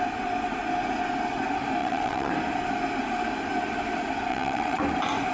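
Steady hiss and rumble of a lit gas burner on a two-burner tabletop stove. A frying pan knocks twice on the metal grate as it is set down, about four and a half seconds in.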